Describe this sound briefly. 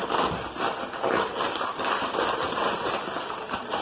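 Plastic mailer bag crinkling and rustling as it is handled and pulled at.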